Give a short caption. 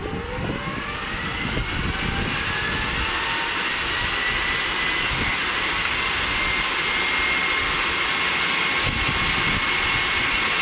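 Fairchild J44 turbojet being spun up for a start before light-off.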